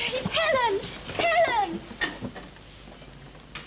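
A girl crying out twice in distress: two high, wavering cries in the first two seconds, each falling in pitch, followed by a few short, sharp sounds.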